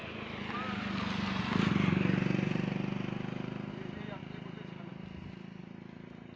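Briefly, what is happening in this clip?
A road vehicle passing by.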